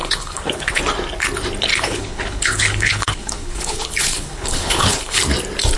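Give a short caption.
Close-miked eating by hand: wet chewing, lip smacks and mouth clicks as rice and oily curry are eaten, with squelching as fingers mix rice into the gravy.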